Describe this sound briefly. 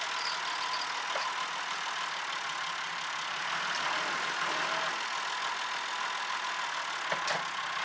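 Massey Ferguson 3085 tractor's diesel engine running steadily while it pulls a bush out by a chain.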